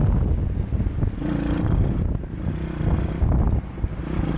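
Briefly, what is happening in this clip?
Small single-cylinder four-stroke pit bike engine running while riding along, its loudness rising and falling repeatedly as the throttle opens and eases, with wind noise on the helmet-mounted microphone.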